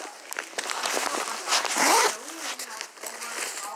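Zipper on a fabric diaper bag being pulled, with one louder rasp about two seconds in and a few small clicks of handling around it.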